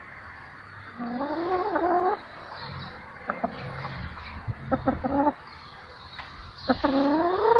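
Red laying hen giving two drawn-out calls that rise in pitch, each about a second long, one early and one near the end, with a few short clucks in between.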